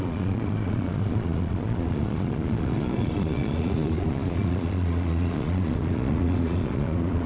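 Steady low rumble of a running engine close by, holding a deep even hum throughout.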